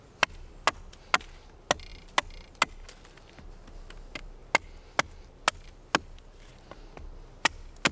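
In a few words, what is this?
axe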